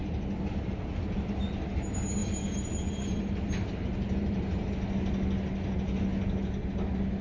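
EP1M electric locomotive running close by: a steady low rumble with a constant hum. A faint high metallic squeal comes in about one and a half seconds in and fades out a second or so later.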